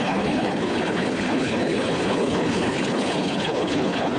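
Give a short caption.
Empty CSX coal cars rolling past at close range: a loud, steady rumble of steel wheels running on the rails.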